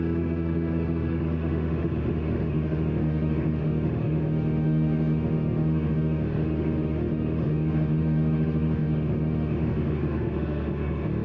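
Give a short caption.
2017 Triumph Street Triple 765RS's inline three-cylinder engine through a Scorpion Serket Taper carbon exhaust, riding along.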